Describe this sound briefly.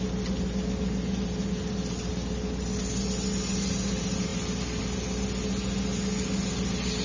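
Beef cubes in tomato paste sizzling in a large aluminium pan as hot beef stock is ladled in, a steady hiss, over a constant low machinery hum.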